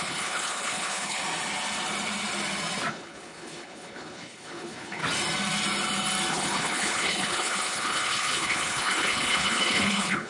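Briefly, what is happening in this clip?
Stepper motor driving a ball-screw X-slide loaded with 4 kg at a 75 mm/s feed: a steady mechanical whirr as the carriage runs along the screw.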